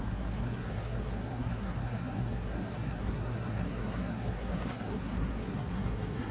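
Carrier rooftop air-conditioning unit running in cooling, its compressors and condenser fan going with a steady hum and low drone.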